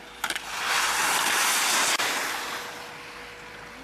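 Skis sliding and scraping over snow as a skier turns past: a rising hiss that cuts off abruptly, then trails away. A brief click comes just before it.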